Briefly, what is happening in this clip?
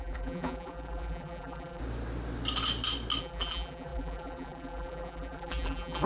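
Eggs being cracked into a glass pie plate and beaten with a wire whisk.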